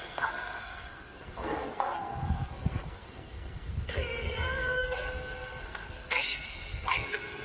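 Spirit box sweeping and putting out choppy fragments of distorted, tone-like sound that start, stop and jump in pitch every second or so, which the investigators listen to for spirit words.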